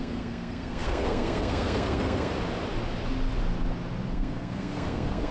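Sea surf breaking on a shingle beach: a large wave crashes and washes in about half a second in, and a smaller one near the end.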